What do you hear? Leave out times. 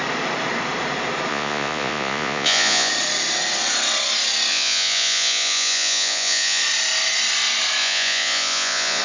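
Everett 10 hp abrasive chop saw running and grinding its wheel through a clamped metal part.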